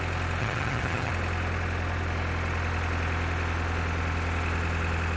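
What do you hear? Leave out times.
Heavy engine of the crane holding the idol, running steadily with a low hum.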